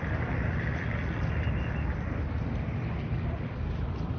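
Steady low rumble of outdoor noise with a hiss above it, and faint distant voices in the first couple of seconds.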